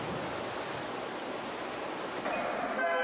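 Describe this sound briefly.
A steady rushing noise.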